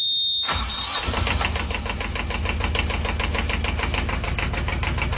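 A Beta Marine two-cylinder inboard diesel starting on the key: the panel's alarm buzzer cuts off just under half a second in as the engine cranks, catches almost at once and settles into a steady, even idle. It starts first time, a sign of a healthy, nearly new engine.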